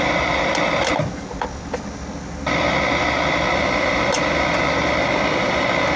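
Chrysler Infinity car radio playing plain static hiss through the car's speakers, tuned to 530 on the AM dial with no station coming in. The hiss drops quieter for about a second and a half early on, and a few sharp clicks come through.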